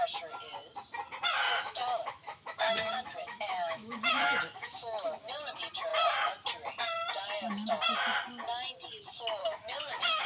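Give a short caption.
Chickens clucking and roosters crowing, one call after another with barely a pause.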